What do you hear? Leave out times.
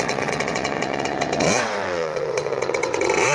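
Small two-stroke kids' dirt bike engine running, its throttle blipped in quick sharp revs that each fall away.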